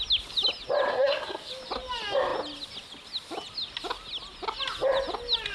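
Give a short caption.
Chickens clucking.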